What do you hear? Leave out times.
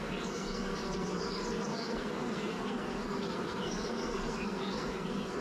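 Honeybees from an open hive buzzing in a steady, unbroken drone. The colony is agitated because it is being transferred to a new hive.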